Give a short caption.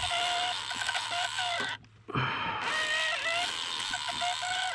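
Fishing reel being cranked to bring a fish up from the bottom: the reel's gears whine, wavering up and down in pitch with the cranking, over a steady low hum.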